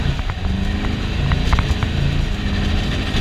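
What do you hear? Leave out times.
Air-cooled VW Beetle flat-four engine, heard from inside the cabin, revving up and down as the car is driven hard through the gears.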